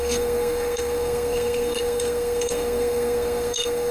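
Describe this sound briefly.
Light clicks and taps of small metal choke parts being worked into a Holley 4000 teapot choke housing by hand, about half a dozen.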